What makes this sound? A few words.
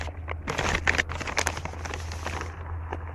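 crinkling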